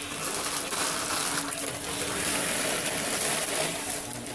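Clear plastic bag crinkling and rustling as dry mariposa noodles are shaken out of it into a wok of sauce.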